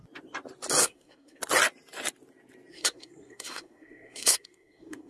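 Hands pressing and rubbing sand around a pattern in a sand-casting mould box: a string of short, gritty crunching scrapes, about six of them, the loudest about one and a half seconds in.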